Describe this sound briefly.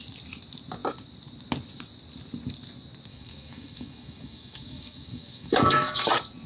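A knife scraping singed trotters over a large aluminium basin, with scattered clinks and knocks against the metal.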